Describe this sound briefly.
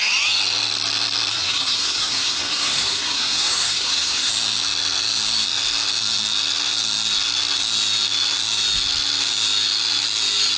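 Electric angle grinder with a sanding disc running steadily against the steel blade of a sugarcane machete, grinding and smoothing its surface.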